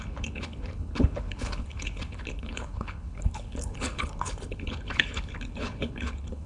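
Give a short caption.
A person chewing raw beef tartare (yukhoe) with fresh greens, close to the microphone: a steady run of short, soft clicks from mouth and chewing.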